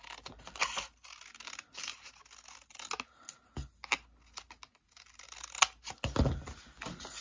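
Scissors snipping through printed paper, mixed with paper rustling and handling: scattered short snips and crisp rustles, with a duller knock about six seconds in.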